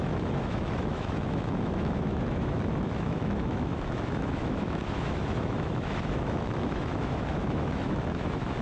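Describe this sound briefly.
Steady wind rush buffeting the microphone over the drone of a weight-shift microlight trike's engine and pusher propeller in level cruising flight.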